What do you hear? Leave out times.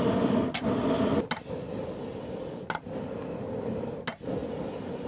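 Wooden Chinese box bellows being pumped by hand: its wooden flap valves clack sharply and repeatedly as the piston changes direction, over a steady rush of air that swells and eases with the strokes.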